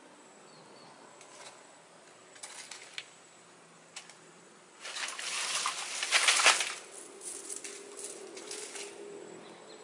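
Dry leaves and twigs rustling as they are gathered by hand, in a few short rustles and then a louder, longer rustle a little past halfway.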